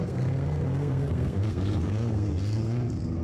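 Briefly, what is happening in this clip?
Drift car engines running at high revs, their pitch sweeping up and down as the throttle is worked through the slides.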